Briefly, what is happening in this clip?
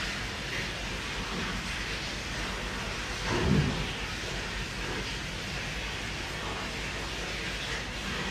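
Steady background hiss.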